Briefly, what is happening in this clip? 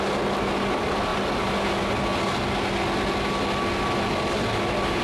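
A JR 119 series electric train running at steady speed, heard from inside the passenger car: a loud, even rumble of wheels and running gear with steady humming tones that hold the same pitch throughout.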